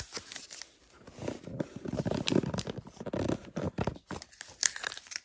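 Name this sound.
booster pack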